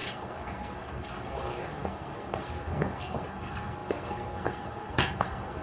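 Close-miked eating sounds: wet chewing and smacking of creamy cheese instant noodles, a scatter of short squelches and clicks at uneven intervals.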